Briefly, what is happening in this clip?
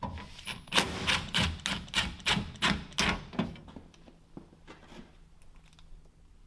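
Cordless Milwaukee Fuel drill driving screws into a fireplace's metal trim.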